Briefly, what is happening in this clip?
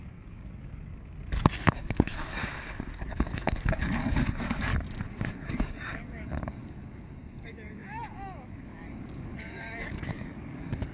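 Wind rushing and buffeting over an action camera's microphone high on a parasail.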